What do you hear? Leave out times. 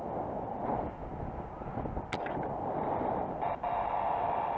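Wind buffeting the microphone of a camera worn by a paraglider pilot in flight.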